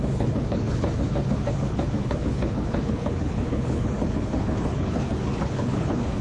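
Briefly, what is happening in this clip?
Water coaster boat being hauled up the lift hill.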